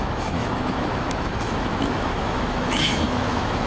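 Steady street traffic noise with a vehicle engine running as a low hum, and a short hiss about three seconds in.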